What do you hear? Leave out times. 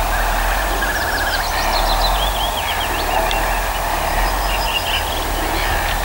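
Birds calling.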